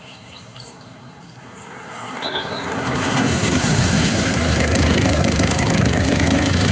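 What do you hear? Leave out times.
A small car pulls up and idles.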